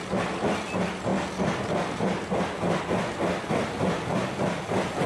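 JNR Class D51 steam locomotive D51 200 working along the track, its exhaust chuffing in a steady beat of about two and a half chuffs a second over a constant hiss of steam.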